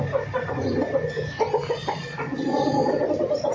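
Chickens clucking: a run of short, repeated clucks.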